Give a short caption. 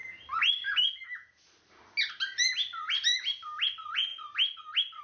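Cockatiel singing.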